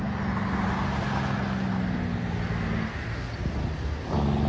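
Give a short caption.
Diesel engines of semi trucks running as the trucks drive past, heard in a run of short clips.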